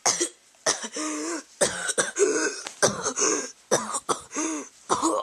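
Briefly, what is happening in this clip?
A person coughing and choking in a rapid series of a dozen or so short fits, some voiced and drawn out. It is staged coughing by someone voicing characters caught in poison gas.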